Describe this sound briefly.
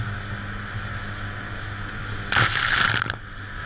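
Bateau SK13 skiff under way through choppy water: a motor drones at a steady pitch over the rush and slap of water against the hull.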